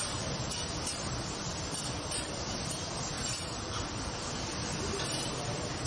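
Food sizzling on a large flat-top teppanyaki griddle as a cook stirs and scrapes it with two metal spatulas, over a steady low rumble.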